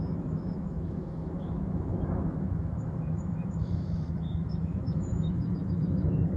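Scattered faint high bird chirps, busiest about halfway through, over a steady low rumble.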